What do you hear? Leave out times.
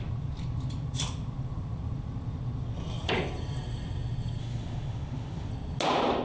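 .22 Walther GSP target pistol shots in an indoor range, heard from beside the target.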